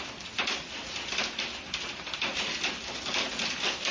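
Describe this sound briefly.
Hailstones pelting a window pane and the yard beyond: a dense, irregular rattle of sharp clicks and taps over a steady hiss of falling hail and rain.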